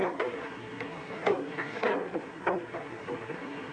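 Steady rushing noise of wind and sea with a surfaced submarine's engines running, broken by several sharp knocks.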